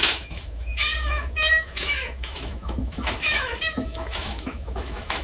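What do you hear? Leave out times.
Cat meowing.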